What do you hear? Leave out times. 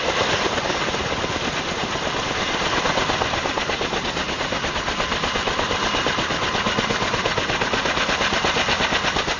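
Kaman K-MAX helicopter's intermeshing twin rotors beating in a fast, steady chop while hover taxiing, with a high, steady turbine whine under it.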